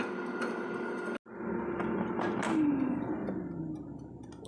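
Air fryer fan motor running with a steady hum, which briefly cuts out about a second in. Two clicks follow as the basket is pulled out, and the hum falls in pitch as the fan spins down.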